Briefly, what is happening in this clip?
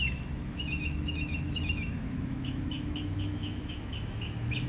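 Songbirds chirping.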